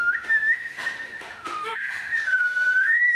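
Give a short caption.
A woman whistling a tune through pursed lips, one clear tone stepping and sliding from note to note.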